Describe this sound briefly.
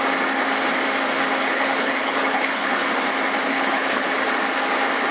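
Cincinnati horizontal milling machine running with a form cutter milling splines into a 4340 steel axle shaft.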